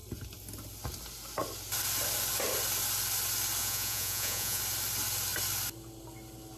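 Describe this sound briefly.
Food sizzling in hot oil in a nonstick frying pan while it is stir-fried with wooden chopsticks.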